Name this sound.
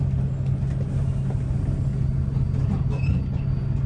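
bus engine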